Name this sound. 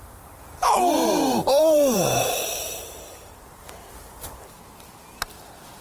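groan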